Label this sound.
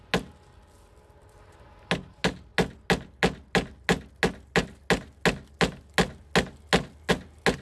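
hammer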